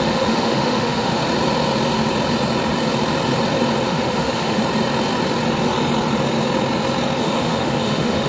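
Handheld gas brazing torch burning steadily, a continuous rushing hiss of flame with no breaks, as it heats a copper suction pipe joint on an AC compressor for brazing.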